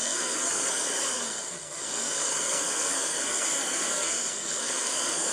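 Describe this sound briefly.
Philips HR1731 blender's electric motor whining in short bursts, its pitch swooping up and down several times.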